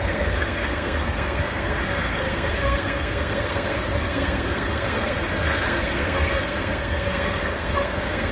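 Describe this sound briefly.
A BNSF freight train approaches and passes close by, its rumble building as the locomotives near.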